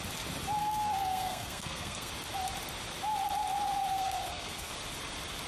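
An owl hooting: one long hoot, a brief short note, then a longer hoot that wavers and trails off. It sounds over a steady faint hiss with small scattered crackles.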